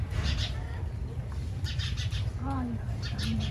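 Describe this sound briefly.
Rabbits munching fresh green stems, with quick runs of crisp crunching clicks coming again and again as several chew at once.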